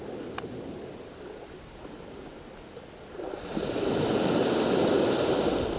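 Small surf wave washing up the sand at the water's edge: a rush of water that swells from about three seconds in and dies away near the end, over a low steady wash of the sea.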